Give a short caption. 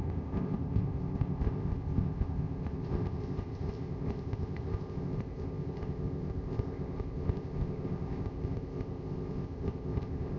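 Airbus A320 cabin noise on approach, heard from a window seat over the wing: a steady jet-engine drone over rushing airflow.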